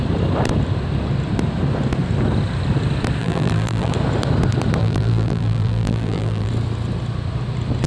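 Motorcycle engines running steadily in slow road traffic, heard from a moving motorcycle with wind on the microphone. Many sharp clicks come at irregular moments over the hum, thickest in the first half.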